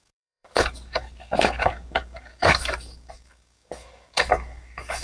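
Paper banknotes being counted by hand, making a series of short, faint, crisp rustles as the bills are fanned and shuffled.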